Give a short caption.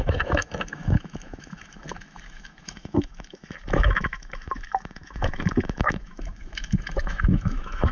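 Underwater sound through a diving camera.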